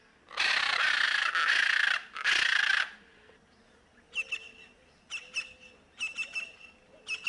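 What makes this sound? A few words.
parrot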